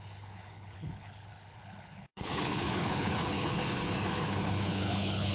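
Rice combine harvester's engine running steadily while it harvests, faint at first. After a momentary dropout a little under halfway in, it is much louder and closer.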